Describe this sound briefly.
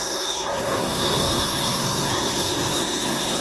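Contractor table saw running while a glued-up 4x4 blank is fed through the blade, cutting a rabbet along one corner.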